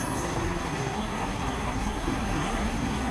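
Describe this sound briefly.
Southern Class 377 Electrostar electric multiple unit pulling away from the platform: a steady low rumble of the train running.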